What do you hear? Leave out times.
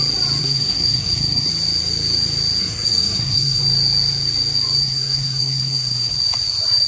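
Cicadas droning steadily in the trees, one unbroken high-pitched note.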